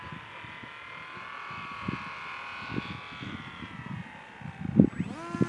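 Electric motor and propeller of a HobbyKing Bixler2 RC glider whining as it flies past, the pitch sliding slowly down as it fades away. A low thump comes about four and a half seconds in. Just after it, a motor whine rises quickly in pitch and then holds steady.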